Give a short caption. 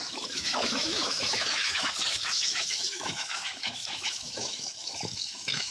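Garden hose spray hissing into a plastic kiddie pool while a dog splashes about in the water, with many irregular splashes over the steady hiss.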